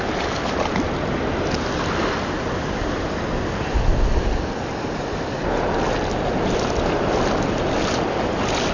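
Ocean surf washing in shallow water, with wind on the microphone and a short low rumble about three and a half seconds in.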